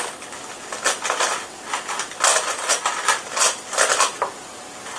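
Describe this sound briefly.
3x3 Rubik's cube being turned at speed.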